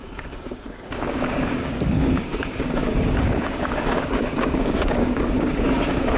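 Orbea Wild FS electric mountain bike riding a dirt trail: a noise bed of tyres on the ground with frequent clicks and rattles from the bike, over a steady hum. It gets louder about half a second in.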